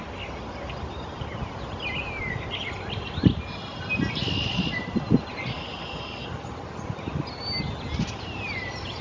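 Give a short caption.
Small birds chirping, many short calls, some sliding downward, repeated throughout over a steady outdoor background hum. A few low thumps stand out.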